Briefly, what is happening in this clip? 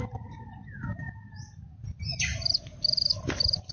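Forest ambience.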